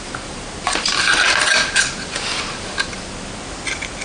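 Light clicks and rattling as a bare battery-charger circuit board is handled and turned over in the hands, clustered about a second in, then a few faint ticks.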